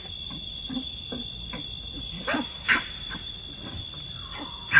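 Baby macaque giving a few short squeals and cries, loudest about three seconds in and near the end, over a steady high drone of insects.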